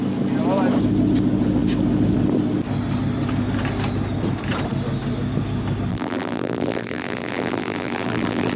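Fishing boat's engine running steadily with a low drone. The low end drops away abruptly about six seconds in.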